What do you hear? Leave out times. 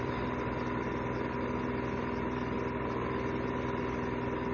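Swaraj 744 FE tractor's three-cylinder diesel engine running steadily at raised revs with a fully loaded sugarcane trolley hitched behind.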